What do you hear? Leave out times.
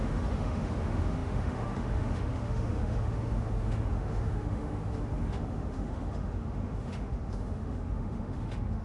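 Car engine heard from inside the cabin, climbing in pitch as the car accelerates.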